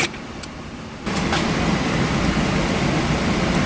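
Steady low hum of workshop background noise, with a sharp click just after the start. The hum drops away briefly and comes back louder about a second in, with a few light clicks of small parts being handled.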